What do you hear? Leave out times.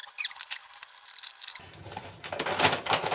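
Plastic flour bag crinkling as it is handled.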